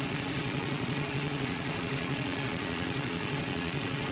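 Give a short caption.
Garlic peeling machine running steadily: a constant motor hum under a dense, even hiss.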